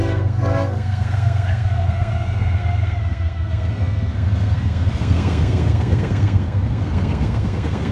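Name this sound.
freight train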